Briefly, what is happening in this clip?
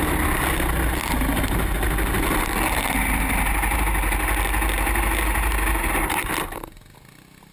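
Off-road vehicle engine running hard at speed, with rushing wind noise on the mounted camera.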